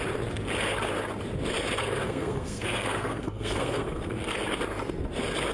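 Skis scraping over hard, wind-crusted snow at speed, the scrape swelling about once a second with each turn, over wind rumbling on the microphone.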